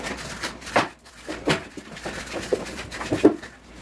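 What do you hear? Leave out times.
Irregular knocks, taps and scraping from hand work on a wall: loose wall panels being handled, and flaking paint scraped off with a putty knife, in quick runs of strokes.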